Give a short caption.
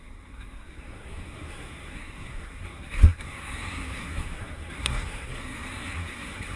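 Wind buffeting a helmet-mounted action camera and the tyre and frame noise of a downhill mountain bike running fast down a dirt trail.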